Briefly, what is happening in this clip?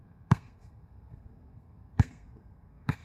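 A basketball bouncing on an outdoor hard court.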